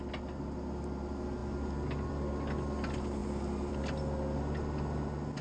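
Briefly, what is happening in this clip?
Mini excavator's diesel engine running steadily while its hydraulics work the boom and bucket, the pitch and load shifting several times as the bucket digs the trench. Scattered sharp knocks of the bucket and linkage against soil and stones.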